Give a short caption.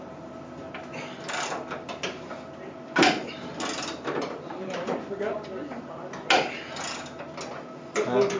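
Ratchet wrench clicking in irregular strokes as a bolt joining the wing box to the fuselage is tightened, with metal knocks against the aircraft's frame. A steady hum runs underneath.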